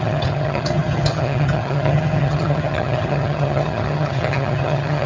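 Eating with the hand: fingers mixing rice and chicken curry on a plate, and chewing, heard as many small scattered wet clicks and ticks over a steady low hum.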